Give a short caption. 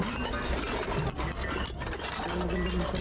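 Dishes and glassware clinking and rattling as they are rummaged through in a pile of tableware, with voices of a crowd underneath.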